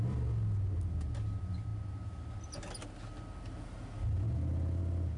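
Plow truck's engine revving up twice, each push lasting a second or two, as the truck tries to drive out of deep snow in which it is stuck, heard from inside the cab.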